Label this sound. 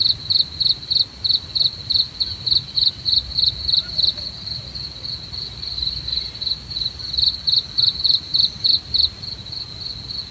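insect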